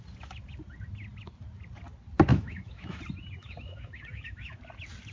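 Chickens clucking and chirping, with one loud thump about two seconds in.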